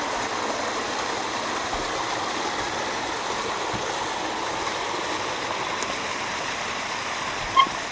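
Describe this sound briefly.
Small creek cascading over a log: a steady rush of running water that slowly fades.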